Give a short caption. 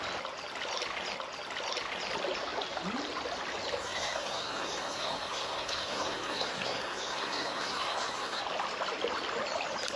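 Small brook babbling and trickling steadily, with four sharp clicks scattered through.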